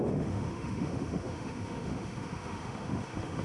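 A 2007 Jeep Grand Cherokee's 3.0 litre V6 turbo diesel (CRD) idling steadily, heard from outside the vehicle, with a brief louder rush of noise in the first half-second.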